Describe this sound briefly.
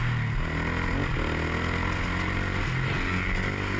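Husqvarna 510 SMR supermoto's single-cylinder four-stroke engine pulling hard and backing off, its revs climbing through the gears and falling away as it slows for corners several times. A loud wind rush on the microphone swells during the fast stretches.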